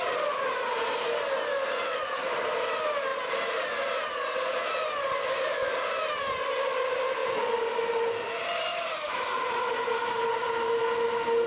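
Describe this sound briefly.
Several 2013 Formula 1 cars with 2.4-litre V8 engines running at high revs as they pass one after another down the straight. Their engine notes overlap, and the pitch falls again and again as car after car goes by.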